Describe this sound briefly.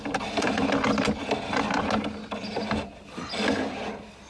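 Drain inspection camera's push-rod cable being fed down a drain, clicking and rattling irregularly over a steady low hum.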